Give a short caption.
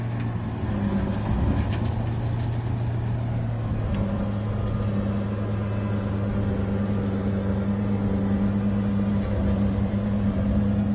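Valtra tractor's engine running steadily under load, driving a peat-field stump-milling rotor that grinds through stumps, roots and peat.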